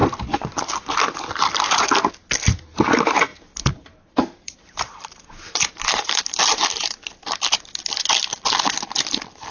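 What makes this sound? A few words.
card pack wrapper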